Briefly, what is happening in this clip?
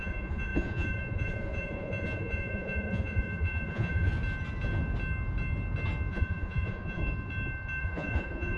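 Freight train of tank cars and covered hoppers rolling past, the wheels giving a steady low rumble on the rails. Over it, a grade-crossing warning bell rings steadily with the signals flashing.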